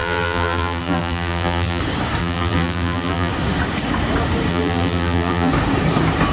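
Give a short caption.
GWR 64xx pannier tank steam locomotive hauling a rake of coaches past, with a steady hiss of steam that grows louder as the train nears, and light clicks of wheels over rail joints.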